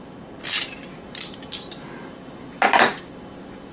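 Metal knife, fork and spoon of a Bundeswehr cutlery set clinking as they are handled and laid down on the tray. A clink comes about two-thirds of a second in, then a few small clicks, then a sharper double clink near three seconds.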